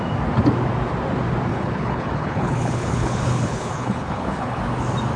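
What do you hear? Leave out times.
Sydney Trains Waratah A-set electric train standing at the platform, its equipment humming steadily.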